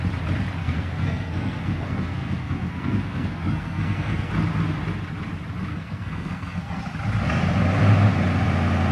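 Auburn straight-eight engine with a Swan downdraft manifold idling steadily, then running louder about seven seconds in.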